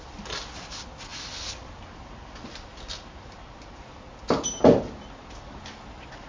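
Rustling handling noise, then two sharp clunks in quick succession a little past halfway, the loudest sounds, as objects are handled under a raised car.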